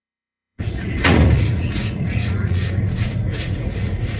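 A sharp knock about a second in, then a run of soft swishing strokes, two or three a second, over a low steady hum: a silicone pastry brush being dabbed across the top of a stack of freshly cooked flatbreads.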